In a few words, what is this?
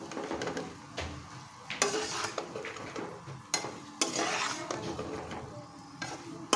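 spatula stirring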